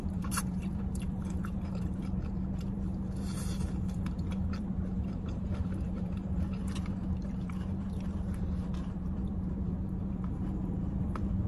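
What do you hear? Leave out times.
Steady low hum of a car idling, heard inside the cabin, with chewing and a few short crunches as crispy fried chicken is eaten by hand.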